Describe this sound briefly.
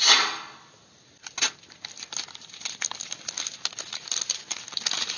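Whipping cream powder packaging being opened.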